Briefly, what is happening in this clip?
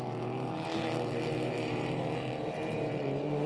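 Several folkrace cars racing on a dirt circuit: more than one engine is heard at once, revving hard and running up and down through the gears as cars pass.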